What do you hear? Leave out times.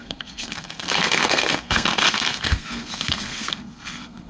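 A clear plastic packet of foam adhesive dots being handled and crinkled in irregular bursts.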